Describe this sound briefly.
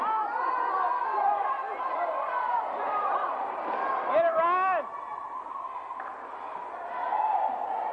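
Basketball game in a gym: indistinct voices of players and spectators calling out over a steady hubbub, with many short, sharp squeaks of sneakers on the court floor.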